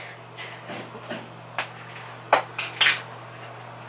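Small glass plates clinking and knocking as they are picked up and handled, a few sharp clinks in the second half.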